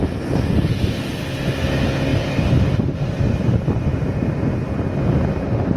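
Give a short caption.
Steady driving noise of vehicles on the move: engine and road noise from close behind and alongside large coaches on the highway.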